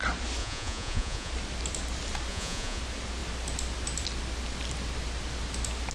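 Steady low hum of the recording's background noise, with a few faint clicks about two and four seconds in.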